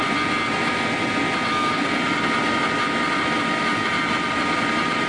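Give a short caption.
Helicopter in flight heard from inside the cabin: the engine and rotors make a loud, steady drone with steady whining tones running over it.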